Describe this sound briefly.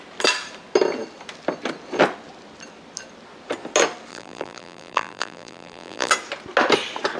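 Rice being scooped with a plastic rice paddle into a metal rice bowl.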